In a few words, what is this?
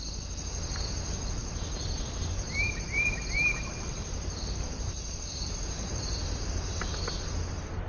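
insects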